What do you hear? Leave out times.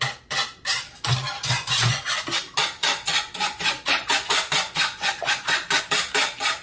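Wire whisk beating raw eggs in a ceramic bowl, its wires scraping the bowl in rapid, regular strokes.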